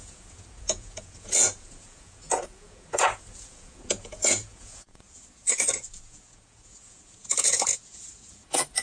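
Small brass kettle parts clinking against a ceramic bowl as they are set down into a sulfuric acid bath. There are about ten sharp, irregularly spaced clinks, with a quick rattling run about seven and a half seconds in.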